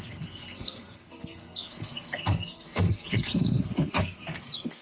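Birds chirping outdoors. From about two and a half seconds in there are several sharp knocks and clunks as a person shifts about in a boat's seat.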